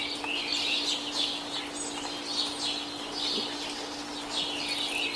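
Birds chirping and calling repeatedly, short high calls about once or twice a second, some falling in pitch, over a faint steady hum.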